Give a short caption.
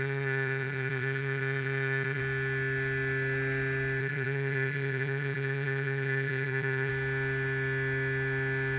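Sky Surfer RC plane's electric motor and propeller heard from on board, droning steadily at cruise.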